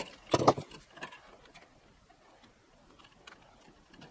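Small clicks and handling noise of a thermostat wire being pushed into the push-in terminals of a plastic ecobee power extender kit, a cluster of ticks with one louder knock about half a second in, then only faint ticks.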